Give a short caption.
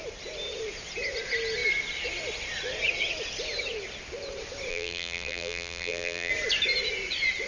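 Birdsong at dawn.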